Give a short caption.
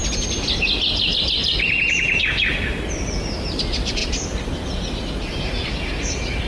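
Several birds chirping and singing over a faint, low outdoor rumble.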